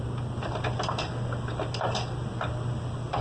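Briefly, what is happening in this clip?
Slow, irregular keystrokes on a Commodore VIC-20 keyboard: single key clicks with uneven pauses between them as a line of text is typed.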